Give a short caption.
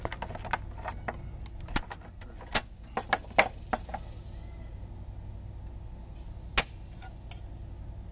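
Sheet-steel patch panel clinking and clanking as it is handled on a ridged metal running-board step and offered up against a 1997 Jeep Wrangler TJ's steel body.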